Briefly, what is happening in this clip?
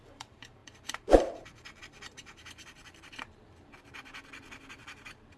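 Irregular clicks and taps of small metal hand tools and a satellite receiver's metal chassis being handled.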